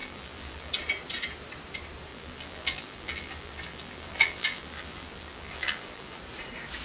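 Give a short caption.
Light metallic clicks and taps from handling and fitting parts of a pressed-steel toy truck, quiet and irregular.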